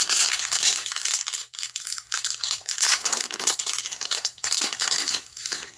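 Foil wrapper of a 1990-91 Skybox basketball card pack crinkling and tearing as it is pulled open by hand, a run of irregular crackles.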